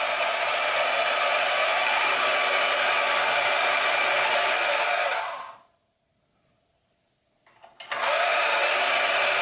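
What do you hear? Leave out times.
Bauer 10-amp variable-speed deep-cut portable band saw running free with no cut, a steady motor whine, its trigger held on by the stand's re-bent switch lever.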